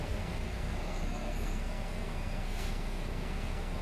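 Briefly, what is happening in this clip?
Volvo B9TL double-decker bus heard from inside the passenger cabin while on the move: the steady low drone of its 9.4-litre six-cylinder diesel and ZF EcoLife six-speed automatic gearbox, with road and tyre noise.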